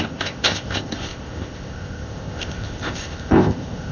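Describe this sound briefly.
Stainless steel grill parts and hand tools clicking, tapping and clinking as the lid is fitted onto the grill box and its hinge nuts and bolts are tightened with a wrench.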